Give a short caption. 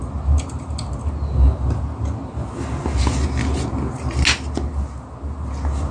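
Fork clinking against a plate while spearing salad: sparse small clicks.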